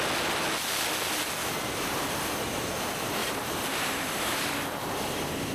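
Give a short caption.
Honda CBR1000RR's inline-four engine running steadily at cruising speed under loud wind rush.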